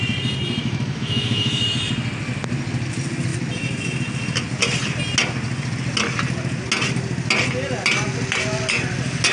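Metal spatula blades striking a hot iron tawa griddle as katakat meat is chopped: a run of sharp irregular clanks, about one or two a second, from about four and a half seconds in, the clatter that gives taka-tak its name. Underneath is a steady low hum and the sizzle of meat frying.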